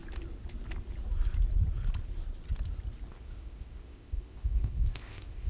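Wind buffeting the microphone in an uneven low rumble, with a few faint clicks.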